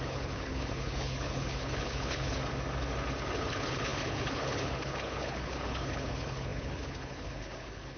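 Inside the cab of a UAZ Buchanka van driving over a rough desert dirt track: a steady engine drone with road noise and occasional sharp rattles and knocks from the body. It grows quieter over the last few seconds.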